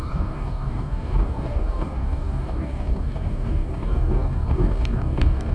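Car driving along a city street, heard from inside the cabin: a steady low rumble of engine and road noise that grows a little louder as it goes.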